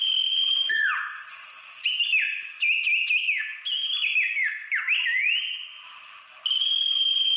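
Common iora (sirtu) calling, played as a bird-lure recording. It gives a long, steady, high whistle, then a falling note, then a rapid run of short sliding notes. A second long whistle and another falling note come near the end.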